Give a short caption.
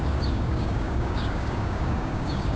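Sparrows chirping.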